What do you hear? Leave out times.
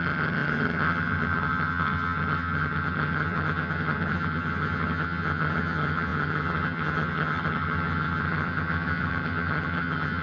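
DJI Phantom quadcopter's electric motors and propellers running in flight: a loud, steady whine that wavers slightly in pitch.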